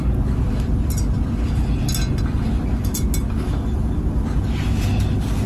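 A damp rag wiping the rims of glass quart canning jars: soft rubbing with a few light clicks and taps of glass, the sharpest one just at the start, over a low steady room hum.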